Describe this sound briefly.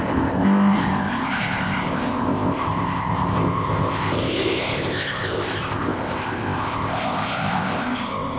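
Ford Mustang spinning donuts: the engine revs up and falls back over and over while the tyres squeal without a break.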